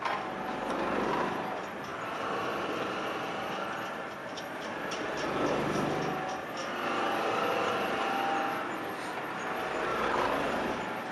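Demonstration model of a locomotive's flexible drive between traction motor and axle running, its big gear wheel and linkages turning with a mechanical rumble and whir. The noise swells and fades about every two seconds, in step with the wheel's slow turning.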